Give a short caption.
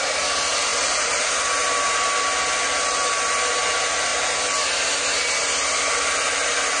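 Conair hair dryer running steadily on its cool setting, blowing a continuous rush of air with a thin steady whine in it.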